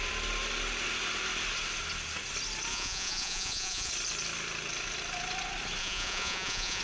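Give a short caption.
Go-kart engines running hard on a lap, their pitch rising and falling again and again as the kart slows for corners and accelerates out, with other karts running close by.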